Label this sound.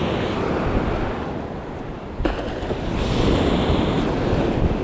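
ocean waves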